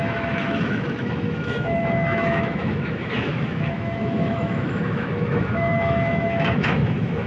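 Railway oil tank wagons rolling slowly past close by while being shunted: a steady low rumble of wheels on rail, with one sharp clack about six and a half seconds in. Over it, a two-tone level-crossing warning signal repeats, a higher tone then a lower one, about once every two seconds.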